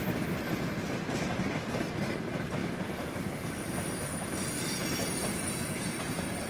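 Loaded tank cars of a freight train rolling past at close range: a steady rumble of wheels on the rails. A thin high-pitched wheel squeal joins in about halfway through.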